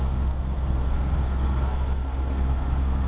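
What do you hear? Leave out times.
Semi-truck's diesel engine and exhaust heard from inside the cab while driving: a steady low drone whose engine note shifts a few times.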